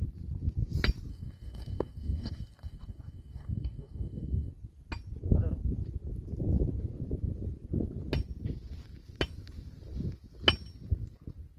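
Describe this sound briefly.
A dog eating from a lump of food on a rock, chewing and crunching.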